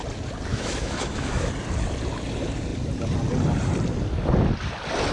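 Sea waves washing and splashing against a breakwater's edge under a rising tide, with wind buffeting the microphone.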